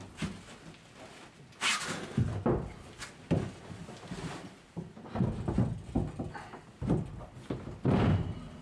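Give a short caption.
A plastic fresh water tank being set down and shoved into a wooden floor framework: about a dozen irregular knocks and thumps.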